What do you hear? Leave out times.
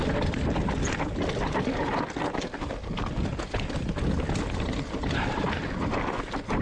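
Mountain bike descending a loose, rocky trail: wind rushing over the camera microphone, tyres crunching over gravel and rock, and the bike rattling with many short knocks over the bumps.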